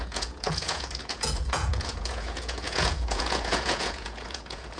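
Plastic snack bag crinkling and rustling as it is handled and torn open, an irregular dense crackle.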